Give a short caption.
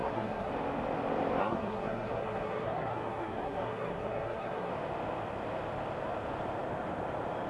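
Motorcycle engine running under way, its pitch rising and falling as the throttle is rolled on and off through the bends.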